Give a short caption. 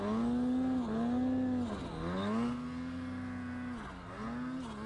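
Ski-Doo 850 two-stroke snowmobile engine running hard in deep powder, its revs rising and falling over and over as the throttle is worked.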